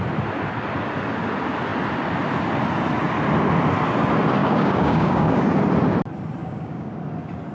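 Road traffic: a vehicle passing close, its noise growing louder, then cut off abruptly about six seconds in, leaving a quieter steady traffic hum.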